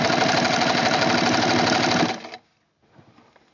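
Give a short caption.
Sewing machine running at speed, a rapid even clatter of the needle stitching through fabric.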